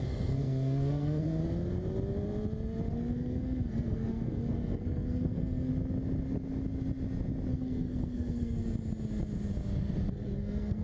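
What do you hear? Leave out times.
Kawasaki ZX-6R 636 inline-four engine running under way.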